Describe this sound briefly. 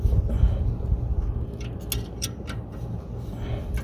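Irregular metallic clicks and taps of a ratchet wrench and 10 mm socket working the bolt that holds the battery cables to a car alternator, over a low rumble.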